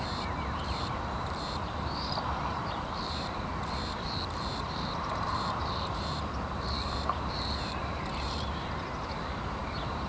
Rijeka, Croatia, Grasshoppers Game - Grasshoppers Birds - 3
Primorsko-Goranska županija, Hrvatska, 19 May 2013